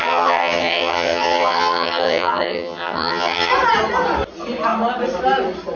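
Several boys talking over one another in a classroom, a chatter of young voices answering at once.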